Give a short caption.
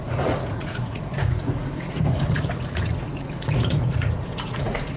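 A wooden spoon stirring thick, liquid tomato goulash in a cast iron Dutch oven: wet sloshing and squelching, with a few light knocks of the spoon against the pot.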